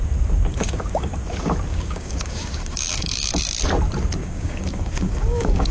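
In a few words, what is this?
fishing reel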